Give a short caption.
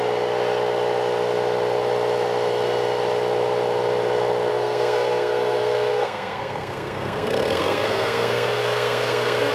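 Makita PM7650H MM4 four-stroke backpack mist blower running at high throttle, a steady engine drone.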